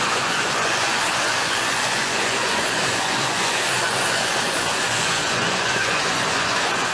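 Carrera Go 1/43 scale slot cars running laps on plastic track: a steady whir of small electric motors and gears, with the rattle and clatter of the cars over the track, and a faint whine that wavers slightly in pitch.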